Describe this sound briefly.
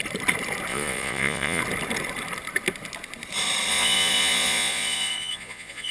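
A scuba diver breathing through a regulator underwater.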